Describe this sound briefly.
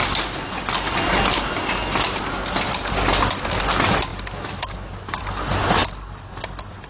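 Bottle labeling machine running: a steady motor hum under rapid, irregular clicking and clattering of small plastic chewing-gum bottles moving through the conveyor and applicator.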